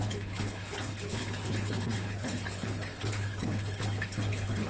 Kottbusser Straße/Hermannplatz - Mietendeckel Protest
After the federal constitutional court ruled the "Mietendeckel" (rentcap) in Berlin null, around 10.000 Berliners gathered on the same day to protest the ruling.
Recorded in the middle of the protest on a sound device recorder with Neumann KM 184 mics.
15 April 2021, 18:25